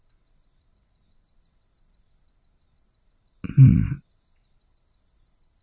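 A deep, growly male voice gives one short low "hmm" about three and a half seconds in, over a faint, steady, high-pitched background ambience that pulses evenly.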